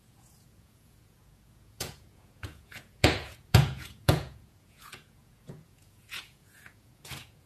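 Hand patting and slapping butter slime flat onto a lace-patterned tablecloth: about a dozen sharp pats starting about one and a half seconds in, the loudest three near the middle, lighter ones toward the end.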